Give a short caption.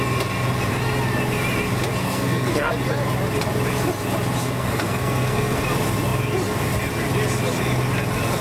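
A fishing boat's engine running steadily under way, a constant low drone, with the hiss of water rushing past the hull.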